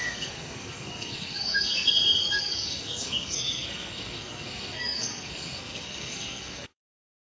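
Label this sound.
birds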